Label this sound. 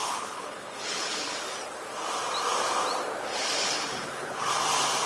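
breathing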